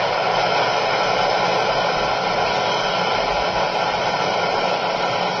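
Static hissing from a budget Coby shortwave radio's speaker as it is tuned for a shortwave broadcast and finds no station, only a steady even hiss.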